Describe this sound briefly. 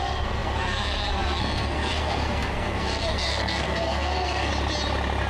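Diesel engine idling steadily, with crowd voices mixed in.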